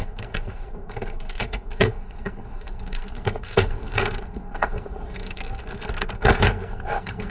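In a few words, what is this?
plastic parts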